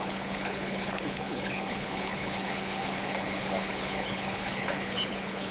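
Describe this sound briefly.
Fire pump engine running steadily, a constant hum, feeding the charged hoses. A few sharp knocks sound over it.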